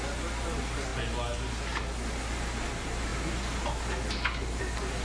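Operating-room room tone: a steady low hum under an even hiss from air handling and equipment, with a faint click about four seconds in.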